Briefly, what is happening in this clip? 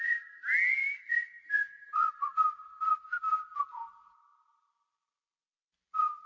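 A whistled tune in three short phrases with brief pauses between them. Its notes step and slide downward, each phrase ending in a fading ring, with light clicks along the notes.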